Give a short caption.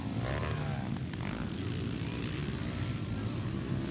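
Several small underbone motorcycle engines racing on a dirt motocross track, a steady engine drone with individual bikes revving up and down as they pass, accelerate and brake into the turns.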